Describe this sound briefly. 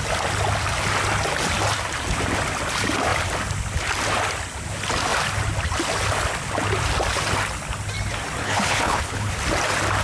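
Wind gusting across the microphone over small waves washing on the shore.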